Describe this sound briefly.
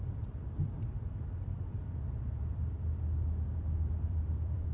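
Steady low rumble of road and engine noise from a moving car, heard from inside the car.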